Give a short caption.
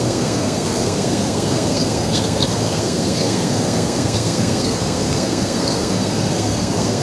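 Steady low rumble of distant city traffic.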